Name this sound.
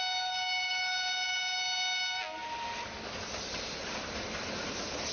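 freight train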